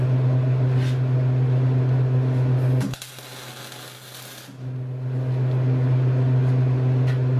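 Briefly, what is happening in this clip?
MIG welder arc welding rebar onto a steel round bar.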